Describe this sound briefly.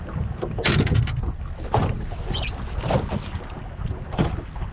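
Wind buffeting the microphone in a steady low rumble. Over it come scattered sharp clicks and knocks.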